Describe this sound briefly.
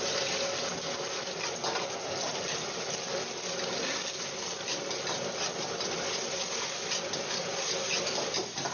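Steady roar of a high-powered gas wok burner at full flame, with the metal ladle scraping and clinking against the carbon-steel wok as oil and beaten egg are worked in it.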